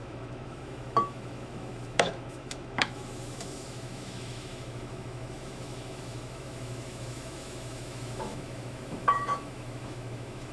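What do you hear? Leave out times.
Scattered clinks and knocks of crepe-making utensils (a batter ladle against its tub, a steel bowl and metal tools) over a steady low hum.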